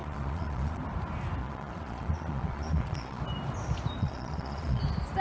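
Slow footsteps on bark mulch, a few soft thuds over a steady low rumble, with faint short bird chirps in the background. A brief voice sounds near the end.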